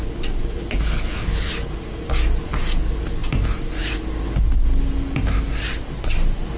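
Apple Pencil tip tapping and sliding on the iPad's glass screen while inking strokes: a handful of faint, sharp taps as the tip touches down, with soft scratchy swishes of the strokes between them.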